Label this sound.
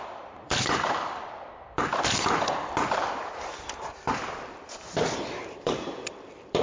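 pistol gunshot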